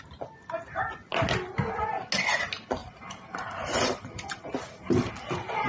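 Close eating sounds of a seafood meal: chewing and mouth noises as meat is picked from seashells by hand, with scattered clicks of shell and spoon. A sharp click stands out near the end.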